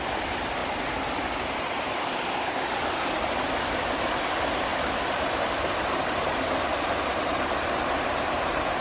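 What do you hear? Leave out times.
Water pouring over a stone ledge and churning into white foam: a steady, loud rush.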